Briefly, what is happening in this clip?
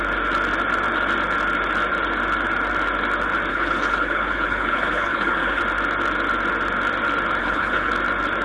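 ULPower engine and propeller of a Zenith 750 light aircraft running steadily at takeoff and climb power, heard from inside the cockpit.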